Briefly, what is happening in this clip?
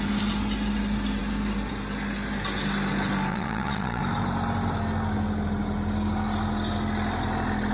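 Kioti CK3510SE tractor's three-cylinder diesel engine running steadily under load while driving the flail mower.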